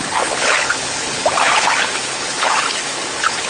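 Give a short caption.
Air fizzing and bubbling up out of the gravel beach as the incoming tide floods over it, air rushing out from between the rocks. A steady hiss with irregular clusters of small crackling pops, about five bursts.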